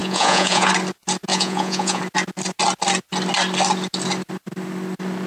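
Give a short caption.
Foil trading-card pack being crinkled and torn open by hand: a run of crackles and rustles.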